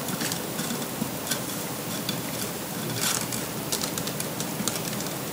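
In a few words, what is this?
kitten claws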